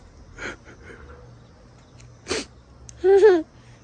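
A man's exaggerated crying: a few sharp, sobbing breaths, then a short wavering wail near the end.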